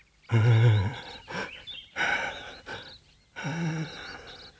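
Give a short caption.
Birds chirping.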